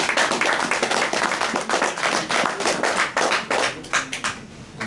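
Small audience applauding: dense clapping that thins out and stops about four and a half seconds in.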